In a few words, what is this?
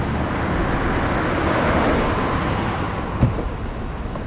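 car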